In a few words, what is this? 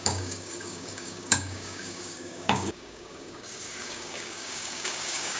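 frying oil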